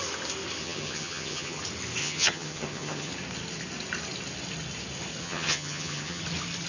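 Small garden fountain splashing steadily into its pond, with a couple of faint ticks.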